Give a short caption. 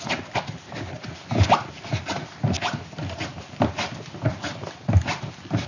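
Quick rhythmic breathing and soft thuds of bare feet on a rug from a man doing mountain climbers, a steady beat of short strokes, one per leg switch.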